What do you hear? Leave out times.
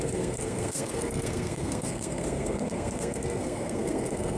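Vehicle cabin noise while driving slowly on a dirt road: a steady engine and tyre drone with small scattered clicks and rattles.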